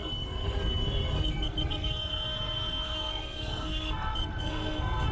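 Several vehicle horns honking in dense road traffic, held tones overlapping one another, over a steady low rumble of engine, tyre and wind noise at the motorcycle's camera.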